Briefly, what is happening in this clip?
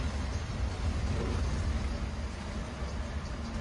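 Cabin noise inside a moving intercity bus on a wet road: a steady deep rumble of engine and tyres, with the hiss of rain and road spray over it.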